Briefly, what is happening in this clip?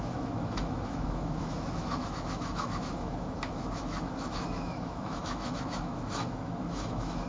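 Kitchen knife cutting thin slices of raw pork on a wooden cutting board: faint scraping of the blade with scattered light taps on the board.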